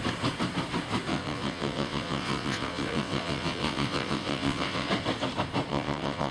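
Steam locomotive working under steam, its exhaust chuffing in a quick, even rhythm.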